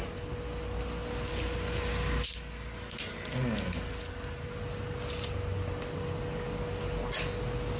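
A steady mid-pitched hum under a low rumble, with a few sharp clicks scattered through, as of an object being handled close to the microphone.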